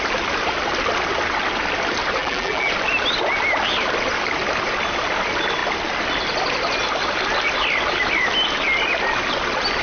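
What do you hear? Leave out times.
A shallow stream rushing and burbling over rocks.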